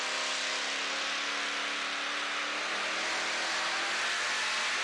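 Two-wheel-drive pulling truck's engine running hard at high revs while it drags a weight-transfer sled, a loud, steady engine noise.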